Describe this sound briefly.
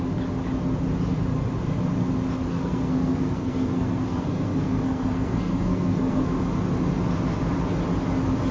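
Steady low drone of a large container ship's engine-room machinery, with a constant hum through it, growing gradually louder.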